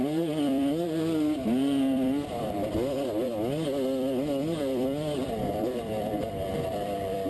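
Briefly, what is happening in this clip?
Pre-1990 Honda CR250 two-stroke motocross engine revving hard under racing throttle, its pitch climbing and dropping again and again.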